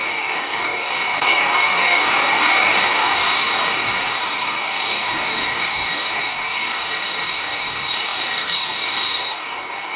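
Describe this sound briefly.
Vertical bandsaw running and cutting through a wooden board in two long cuts, a steady machine whine over the rasp of the blade in the wood.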